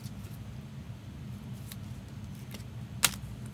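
Hands handling trading cards in plastic sleeves: faint ticks and one sharp click about three seconds in, over a steady low hum.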